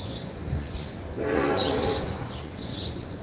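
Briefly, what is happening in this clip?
Train horn sounding a multi-tone chord.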